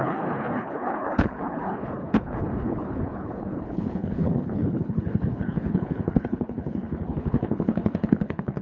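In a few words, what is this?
gunfire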